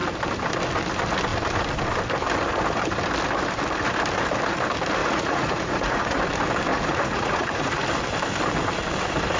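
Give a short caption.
Steady heavy rain during a severe thunderstorm.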